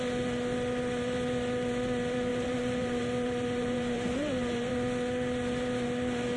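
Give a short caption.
Powerboat engine running flat out at a steady speed.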